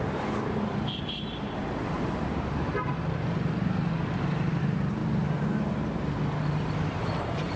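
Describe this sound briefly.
Busy road traffic: vehicle engines running over a constant low hum.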